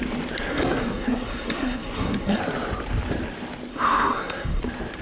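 Mountain bike, a Specialized Stumpjumper, rolling over a dirt singletrack trail with a steady rumble of tyres and frame rattle and a couple of sharp knocks about half a second in. The rider gives two loud huffing breaths, one about three and a half seconds in and one near the end.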